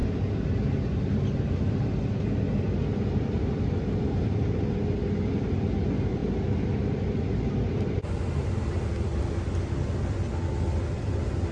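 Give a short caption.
New Holland CX8.90 combine harvester running steadily at working speed, heard from inside its cab. For the first part its unloading auger is pouring grain into a trailer.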